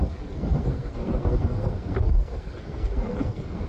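Wind buffeting the microphone, a low rumble that comes and goes in gusts, strongest about halfway through.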